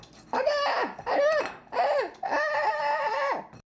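A person's voice crying out in a run of about five high, arching yells, each rising and then falling in pitch. They cut off abruptly near the end.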